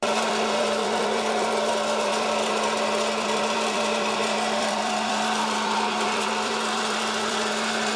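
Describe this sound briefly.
West Bend Air Crazy hot-air popcorn popper switched on, its fan motor running with a steady low hum and a rush of air blowing up through the kernels.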